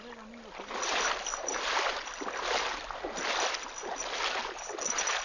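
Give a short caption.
People wading through shallow lagoon water.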